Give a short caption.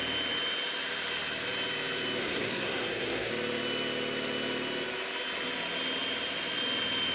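Electric mixer running steadily, its motor giving a high whine that wavers slightly in pitch as it beats the mixture.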